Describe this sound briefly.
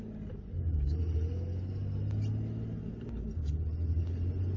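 A 6.7 Cummins turbo-diesel accelerating hard, heard from inside the cab. The engine note climbs, drops back at upshifts and climbs again.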